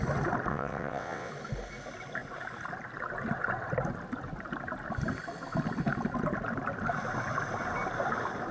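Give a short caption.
Scuba diver breathing through a regulator, heard underwater.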